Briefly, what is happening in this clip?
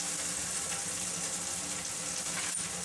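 Food sizzling in a frying pan, a steady hiss.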